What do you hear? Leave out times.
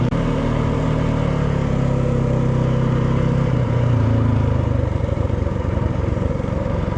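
Dirt bike engine running while being ridden, its pitch rising and falling with throttle and gear changes.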